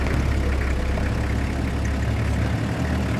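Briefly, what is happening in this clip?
Safari game-drive vehicle's engine idling: a steady low rumble.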